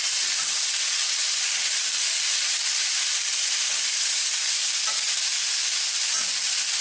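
Sliced onion, carrot, capsicum and green peas sizzling steadily as they stir-fry in oil in a stainless steel kadai, with a few light clicks.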